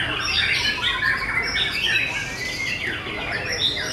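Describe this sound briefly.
White-rumped shamas (murai batu) singing over one another: a dense, unbroken stream of quick whistled notes sweeping up and down, mixed with harsher, scratchy phrases.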